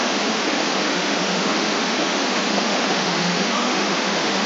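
Steady, even hiss of background noise with nothing else heard: the recording's microphone noise floor.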